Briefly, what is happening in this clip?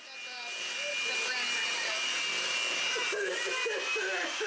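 Aerosol spray can hissing in one long continuous spray with a thin whistle on top.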